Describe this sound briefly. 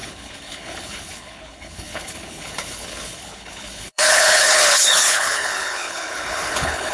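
Light rustling and handling of latex balloons with faint clicks.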